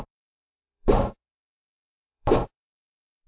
Sound effects > Objects / House appliances
A small stick swishes. Four times.